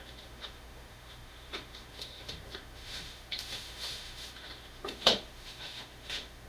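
Close-miked eating sounds: small scattered clicks and crackles of chewing pizza and handling the crust, with one sharp click about five seconds in, the loudest sound.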